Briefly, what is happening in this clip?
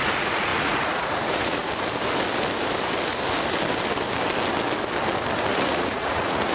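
Loud, steady rushing noise of a turbine-powered RC sport jet and the air rushing past it, with no clear whine.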